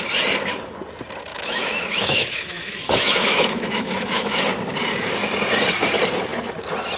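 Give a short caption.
Radio-controlled monster truck driving hard on a dirt track, its motor and drivetrain whirring in uneven surges as the tyres throw up dirt.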